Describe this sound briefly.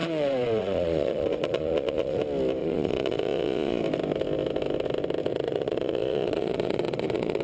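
Sport quad engine run hard from the handlebars, revving up and dropping back again and again as it shifts and slows.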